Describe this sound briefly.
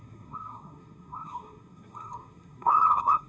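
Zebra dove (perkutut) cooing.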